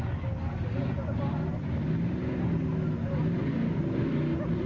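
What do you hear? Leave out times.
Motor-vehicle engines running with a loud, steady drone whose pitch wavers up and down, mixed with voices of spectators.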